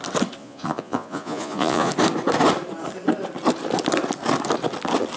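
Scissors snipping and scraping through packing tape on a cardboard box, with the tape and cardboard crinkling and tearing. A run of sharp clicks and scratches, thickest about one and a half to two and a half seconds in.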